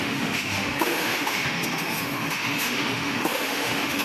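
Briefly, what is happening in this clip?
Automatic welded-wire-mesh machine running: a steady, dense mechanical clatter with many sharp clicks.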